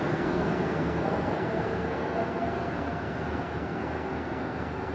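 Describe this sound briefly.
An Ise Railway Ise-III type diesel railcar standing at the platform with its diesel engine idling.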